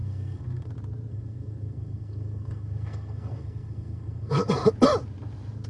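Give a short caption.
A car engine idling nearby, a steady low hum.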